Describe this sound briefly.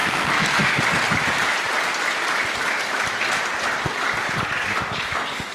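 Congregation applauding.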